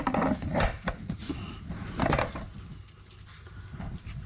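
Kitchen handling noise: a few knocks and clatters of trays and dishes being moved, loudest about two seconds in, then quieter shuffling.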